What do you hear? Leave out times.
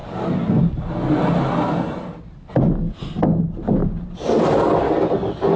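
Wooden 2x6 boards being slid, scraped and dropped onto a stack, with several sharp wooden knocks among the rubbing.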